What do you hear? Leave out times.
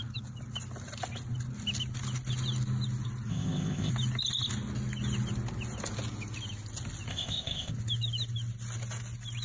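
A group of baby chicks peeping steadily: many short, high chirps, often overlapping, over a steady low hum.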